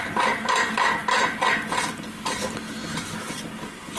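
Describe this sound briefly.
Steel nut and washer being turned by hand down the threaded drum shaft that holds the washing-machine pulley.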